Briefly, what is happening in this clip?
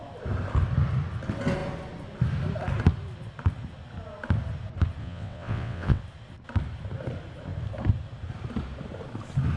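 A basketball being dribbled again and again on an indoor court, a run of short thuds, with a voice talking over part of it.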